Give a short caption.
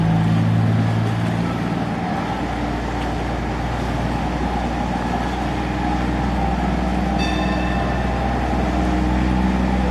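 Ferry's engine speeding up and pulling away under power.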